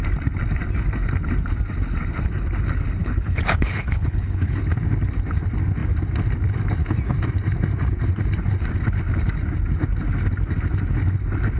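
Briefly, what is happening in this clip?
Steady low rumbling and churning of a pedal boat moving through water, carried through the hull to a GoPro mounted on its bow.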